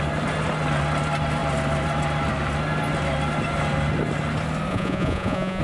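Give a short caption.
Heavy diesel engine of an earthmoving machine running steadily under load.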